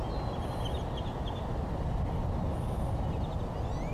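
Outdoor ambience: a steady low rumble with faint, short bird chirps about half a second in and again near the end.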